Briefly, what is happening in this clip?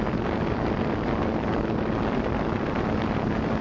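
DJI Phantom quadcopter's motors and propellers, heard from the camera on board, a steady drone with a low hum and wind noise on the microphone.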